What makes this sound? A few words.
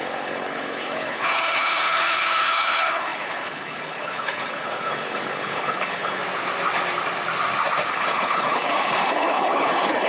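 train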